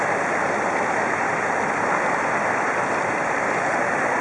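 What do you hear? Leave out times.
A river towboat under way.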